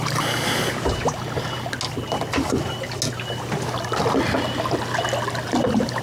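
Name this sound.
water lapping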